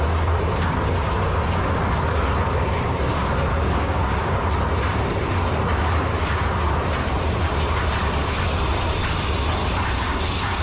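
Big Thunder Mountain Railroad mine-train roller coaster running along its track, heard from on board: a steady, loud rumble with clattering from the wheels and cars.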